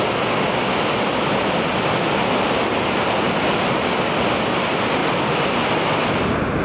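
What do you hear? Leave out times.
Steady rushing of a broad waterfall, played back slowed to half speed.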